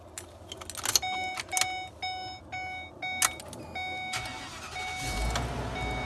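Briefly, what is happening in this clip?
A few clicks.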